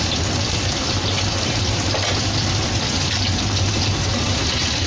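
Chicken in a thin soy-sauce gravy boiling hard in a shallow pan, with a steady bubbling sizzle. There is a single light knock about two seconds in.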